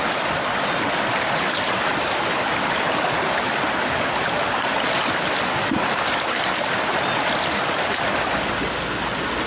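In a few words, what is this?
river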